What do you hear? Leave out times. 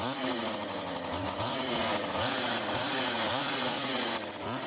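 Stihl 015AV two-stroke chainsaw running without cutting: the throttle is blipped so the engine revs up and down over and over.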